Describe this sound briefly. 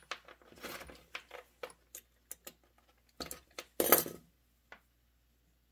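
Small metal tools and wire being handled on a workbench.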